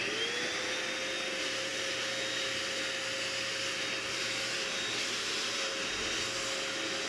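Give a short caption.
JK-8 1000 W handheld vacuum cleaner switched on.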